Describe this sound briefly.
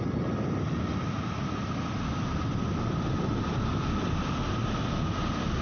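Ocean surf breaking and washing up a sandy beach.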